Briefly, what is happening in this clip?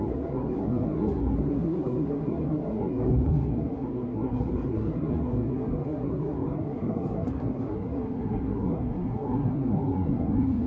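Running sound inside an Alstom Citadis X05 low-floor tram under way.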